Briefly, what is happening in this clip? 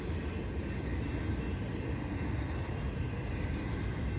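Double-stack intermodal freight cars rolling steadily past on the rails, a continuous rumble of wheels and cars with a thin, steady high-pitched wheel squeal over it.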